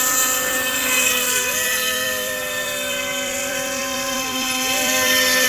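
Radio-controlled speedboat's motor whining at a high pitch over the hiss of water. The whine dips and climbs back twice.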